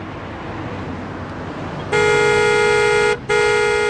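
Car horn honking: a long steady blast starting about halfway through, a brief break, then a second long blast.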